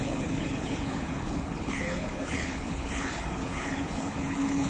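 Crows cawing faintly, four caws in quick succession about halfway through, over a steady low hum.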